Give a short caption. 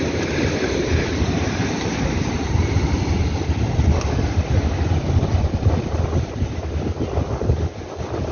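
Wind buffeting the microphone over ocean surf washing against rocks, a steady, rumbling noise that rises and falls.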